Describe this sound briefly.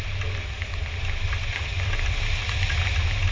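Airstream rushing over a wing-mounted action camera on a hang glider in flight: a steady, heavy low wind rumble with a hiss above it that rises and falls a little in the gusty air.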